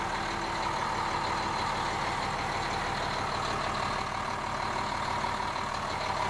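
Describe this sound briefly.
The 2008 International 7600 plow truck's diesel engine idling steadily, heard from inside the cab.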